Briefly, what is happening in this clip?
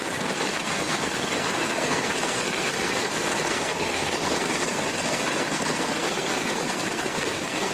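Empty covered hopper cars of a freight grain train rolling past at speed: a steady rumble and rattle of steel wheels on the rails.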